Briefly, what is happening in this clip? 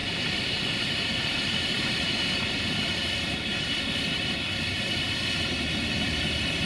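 Reșița-built narrow-gauge steam locomotive Cozia 1 venting steam with a loud, steady hiss.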